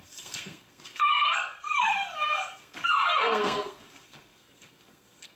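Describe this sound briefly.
Labrador–Saint Bernard cross puppies whining and yipping while they play-fight, in short calls that slide down in pitch.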